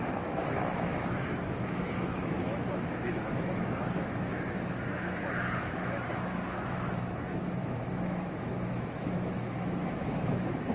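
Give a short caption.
Piston engines of a twin-engine light propeller plane running on the apron: a steady engine drone with a slow, regular throb.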